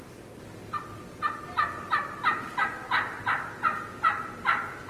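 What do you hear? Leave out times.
Plain yelp of a hen turkey imitated on a three-reed diaphragm mouth call.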